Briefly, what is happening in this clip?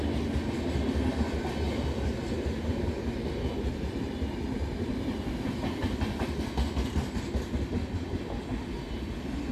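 Indian Railways express passenger coaches rolling past on the track.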